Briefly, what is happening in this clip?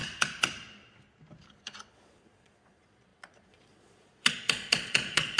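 Hammer striking a steel chisel wedged in the joint of a 1936 Caterpillar RD-4 brake band, driving the bolted top section of the band apart.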